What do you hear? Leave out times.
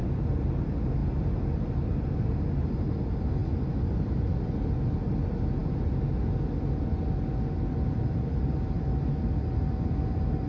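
Cabin noise of an Airbus A319-100 airliner on descent, heard from a window seat over the wing: a steady rumble of the jet engines and rushing airflow.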